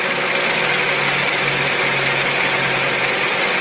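1991 Honda Accord's 2.2-litre 16-valve four-cylinder engine idling steadily with the hood open. It is being run to check for excess vibration from worn motor mounts.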